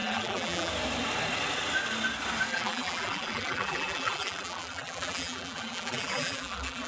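Small engine of a motorized tricycle running as it passes close by.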